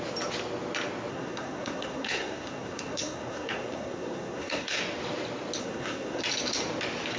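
Small metal torque-arm parts (hose clamp, bolt, nut and a Y-shaped hex wrench) clicking and clinking as they are fitted by hand at a bike's rear dropout. The clicks are scattered and sharp, the loudest just after four and a half seconds in, with a quick run of them near seven seconds.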